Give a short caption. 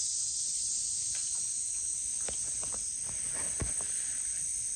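A steady, high-pitched chorus of insects trilling.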